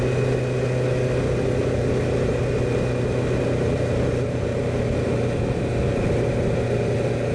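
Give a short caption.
Honda CBR600F1's inline-four engine running steadily at road speed under a haze of wind and road noise, heard from the rider's helmet.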